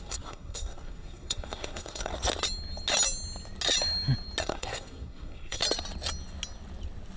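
Irregular sharp clicks and clinks of a metal rod and a knife blade knocking against live mud crabs' hard shells and claws, a few of them with a brief high metallic ring.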